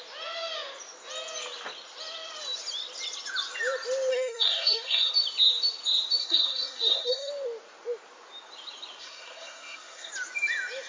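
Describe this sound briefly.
Birds calling: many short, low hooting notes overlapping and repeating, with several bursts of a fast, high trill and scattered chirps.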